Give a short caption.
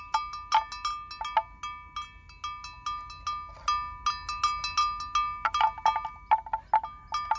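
A bell hung on a water buffalo's neck, clanking irregularly as the animal moves its head. The strokes come in quick runs with short pauses, each ringing briefly on a bright metallic tone.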